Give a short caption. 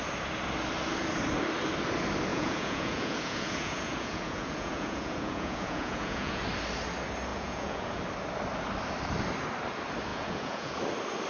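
Boeing 787-8 Dreamliner's twin jet engines running at taxi power as the airliner taxis by, a steady rushing jet noise.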